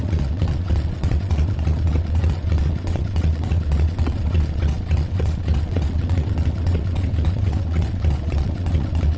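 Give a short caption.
Harley-Davidson Panhead V-twin engine in a custom bobber idling steadily with an even, unchanging beat.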